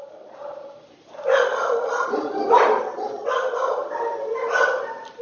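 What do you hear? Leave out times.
Dogs barking almost without pause in a shelter kennel block, many barks overlapping, with brief lulls.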